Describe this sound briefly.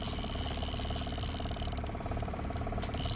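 Okuma Magda Pro line-counter trolling reel ratcheting in about five stop-and-start bursts as its handle is worked, over the steady hum of the boat's engine.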